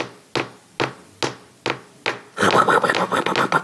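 A steady series of sharp clicks, a little over two a second, with about a second of crackly rustling near the end.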